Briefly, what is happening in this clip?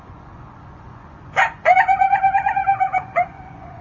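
Coyotes yipping and howling.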